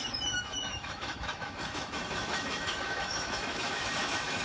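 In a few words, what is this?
excavator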